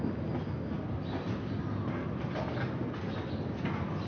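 Wheelchair wheels rolling steadily over a hard floor, with faint light clicks and a thin high squeak during the first half.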